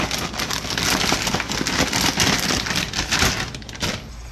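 Plastic Ziploc bag of breading and fish chunks being shaken: a busy crinkling rustle of the bag, with one loud thump about three and a half seconds in, stopping shortly after.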